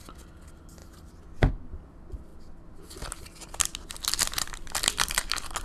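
Foil Pokémon card booster pack wrapper crinkling and tearing as it is opened by hand, starting about halfway through after a quiet start with a single click.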